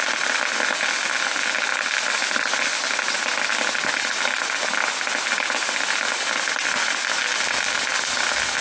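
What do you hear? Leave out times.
Molten titanium and potassium hydroxide mixture reacting in a small pot, with a steady sizzle and dense, rapid crackling and popping.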